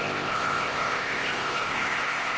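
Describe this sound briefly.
A freight train passes.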